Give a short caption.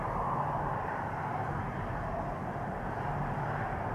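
Boeing 737-300 jet taxiing.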